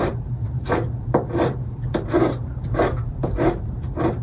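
Knife chopping fresh cilantro: a faint, uneven series of short cuts, about one or two a second, over a low steady hum.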